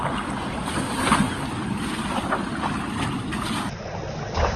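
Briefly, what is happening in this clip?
River water splashing and sloshing as buckets of water are thrown over tractors standing in the shallows, with many short sharp splashes.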